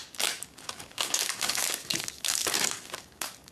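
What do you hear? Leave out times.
Plastic snack wrappers and a thin plastic chopstick sleeve crinkling and rustling as they are handled, in irregular bursts with short pauses.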